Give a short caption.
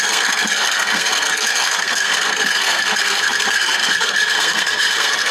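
Hand-cranked pasta machine's spaghetti cutter squeaking pretty bad as it is cranked: a few short squeaks.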